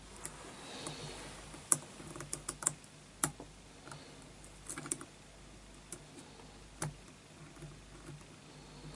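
Lock pick working the pins of a six-pin Yale euro-profile cylinder under tension: faint, irregular small metallic clicks, with a quick run of several about two seconds in.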